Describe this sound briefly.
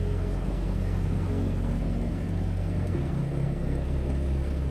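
Motorbike engine running while riding at low speed through town, with road and wind noise.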